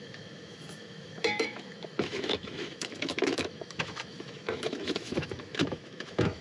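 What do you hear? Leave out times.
Clicks, knocks and rustles of coffee being made by hand: a foil coffee bag handled, grounds poured into a collapsible pour-over dripper, a steel mug and kettle moved about.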